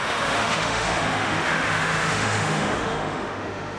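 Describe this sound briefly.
Road traffic.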